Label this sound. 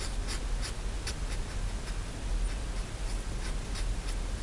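felt-tip pen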